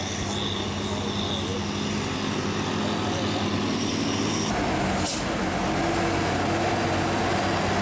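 Diesel engines of Hino heavy trucks running as they climb a steep winding road: first a tractor unit hauling a shipping container, then another truck. The engine drone changes abruptly about halfway through.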